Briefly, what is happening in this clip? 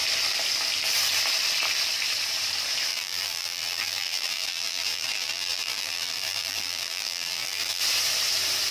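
Salt-and-turmeric marinated fish pieces frying in hot mustard oil in a kadhai: a steady sizzle with scattered small pops and spatters as more pieces go into the oil one by one.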